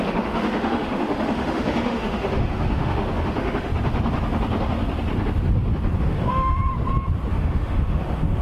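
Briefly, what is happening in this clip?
LNER A3 Pacific 'Flying Scotsman', with a Schools class 4-4-0 banking at the rear, working a passenger train hard up a steep 1-in-60 gradient; the steam exhaust and the running of the train fade as it climbs away.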